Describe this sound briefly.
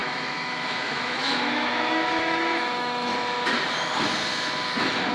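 Billion 140-ton hydraulic injection moulding machine running through its moulding cycle. A steady hum carries pitched tones that come and go, one of them briefly rising, through repeated sharp clicks and hisses.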